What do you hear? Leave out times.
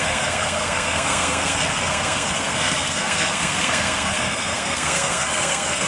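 New Holland CR8.80 combine harvester running under load while harvesting corn: a loud, steady engine and machinery drone.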